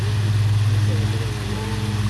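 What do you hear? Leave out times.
Water splashing down a small rocky garden cascade, under a steady low hum that is louder than the water. Faint voices can be heard in the background.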